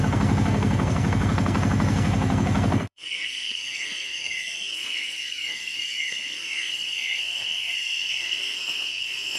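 A boat's motor running steadily, cut off abruptly about three seconds in. Night insects follow: a steady high-pitched trill with short chirps repeating about twice a second.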